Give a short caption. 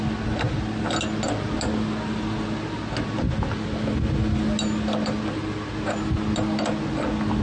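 Metal clinks and knocks as the die hub nut on an automatic agarbatti (incense stick) making machine is tightened by hand, over a steady low hum.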